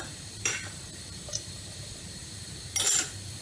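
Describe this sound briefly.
Metal kitchen utensils clinking and clattering on steel cookware in four short clatters.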